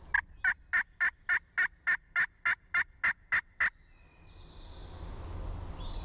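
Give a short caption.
Turkey pot call played with a wooden striker: scattered sharp clucks.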